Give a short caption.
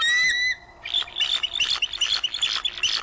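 Bald eagle calling.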